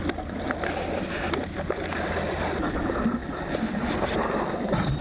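River water rushing, a loud steady noise, with wind buffeting the microphone.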